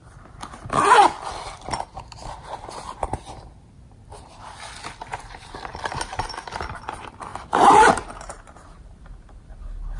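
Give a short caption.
Zipper on a silicone zip pouch being pulled.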